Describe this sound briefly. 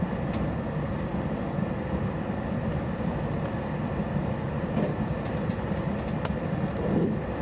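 Passenger-cabin noise of a JR Hokkaido 789 series electric limited express train running: a steady low rumble of the wheels on the rails with a faint steady hum above it.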